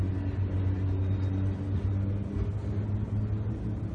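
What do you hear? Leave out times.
Heritage electric tram running, heard on board: a steady rumble with a low motor hum whose pitch shifts slightly.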